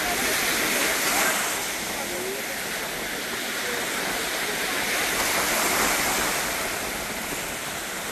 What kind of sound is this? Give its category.
Soundscapes > Nature